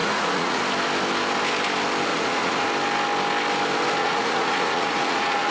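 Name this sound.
aircraft engine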